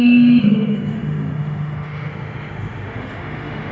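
A man reciting the Quran ends a long held note about half a second in. A pause for breath follows, filled only with the steady low noise of a crowded hall.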